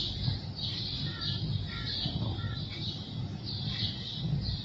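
Silicone spatula stirring jelly mix in a pan of boiling water, a soft swish with each stroke over a low rumble, with a few faint bird chirps in the background.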